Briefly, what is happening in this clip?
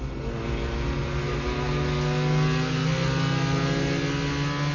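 B-Spec race car's engine heard from inside the car on track.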